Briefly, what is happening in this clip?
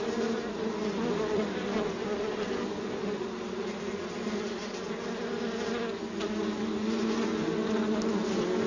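A swarm of bees buzzing steadily: many overlapping wing hums that waver slightly in pitch, with no break.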